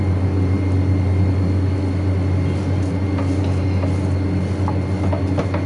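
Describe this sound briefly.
A spatula stirring and scraping a crumbly coconut ladoo mixture in a frying pan.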